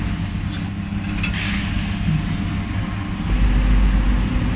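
Steady hum of a fiber laser jewelry cutting and marking machine, with a faint high whine. About three seconds in, the whine stops and a deeper hum takes over.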